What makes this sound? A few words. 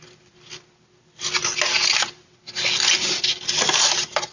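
paper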